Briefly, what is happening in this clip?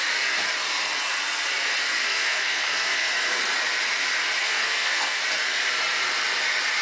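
Handheld hair dryer running steadily on high heat, blowing through long hair that is being brushed straight. Its rushing sound holds an even level throughout.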